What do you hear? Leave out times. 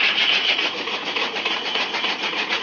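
Belt-driven chaff cutter (fodder-chopping machine) running and chopping green fodder stalks with a fast, even clatter of its blades.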